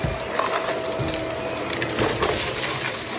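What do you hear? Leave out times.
Stick vacuum cleaner running steadily while vacuuming a carpet strewn with small debris, with frequent irregular clicks and rattles as hard bits are sucked up.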